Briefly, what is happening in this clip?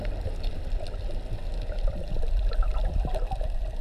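Underwater sound picked up by a camera in a waterproof housing: a muffled low rumble of moving water with many small clicks and crackles scattered through it.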